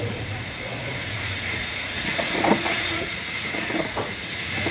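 A passing motor vehicle: a steady hiss and rumble that swells to its loudest about halfway through, with a brief wavering high squeal at the peak. Faint short snips are heard under it.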